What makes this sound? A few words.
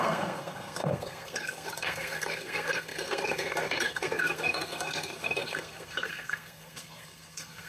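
spoon stirring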